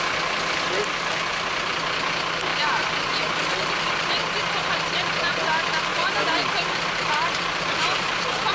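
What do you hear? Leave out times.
Indistinct chatter of many voices over a steady low hum of an idling engine.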